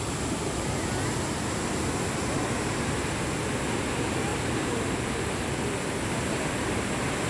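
Loud, steady rush of floodwater pouring out through a dam's open spill gates and churning downstream in turbulent rapids.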